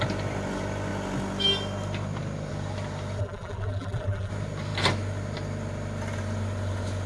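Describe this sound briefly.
Steady diesel engine drone of a tracked excavator working, swinging its bucket between digging and dumping soil into a tractor trolley, with a few sharp metallic knocks.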